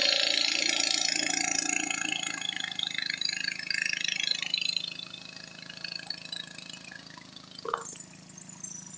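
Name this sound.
tractor engine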